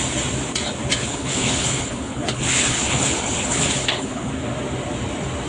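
Metal ladle stirring and scraping chopped chili and tomato frying in a wok, with a sizzle and a few sharp scrapes of metal on the pan. The sizzle drops back about four seconds in.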